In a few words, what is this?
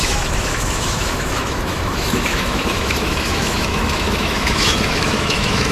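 tap water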